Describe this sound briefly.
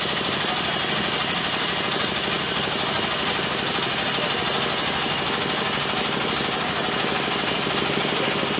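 Large sawmill band saw running steadily as a big log is pushed through it on the carriage: a loud, even machine hum with several fixed pitches.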